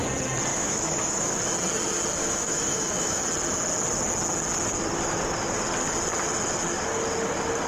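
A chorus of crickets chirping steadily in the night, giving a continuous high-pitched trill. A single sharp click comes just at the start.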